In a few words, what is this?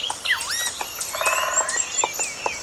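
songbird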